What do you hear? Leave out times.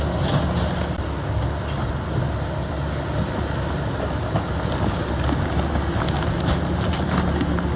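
Komatsu D65E bulldozer's diesel engine running steadily.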